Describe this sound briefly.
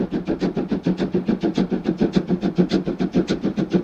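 DB class 50 steam locomotive working hard upgrade at slow speed with a heavy freight train, its exhaust beating in a fast, even rhythm and growing louder as it approaches.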